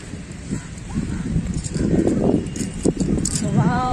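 Wind buffeting the phone's microphone: a steady low rumble that swells into louder, uneven gusts about halfway through.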